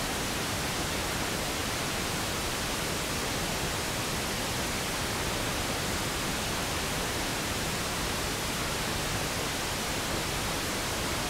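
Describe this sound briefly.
Loud, steady static hiss filling the sound track, strongest in the high frequencies.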